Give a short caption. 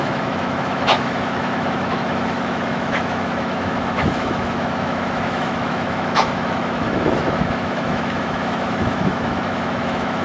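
An antique circular sawmill's drive engine running at a steady speed, with the saw not cutting.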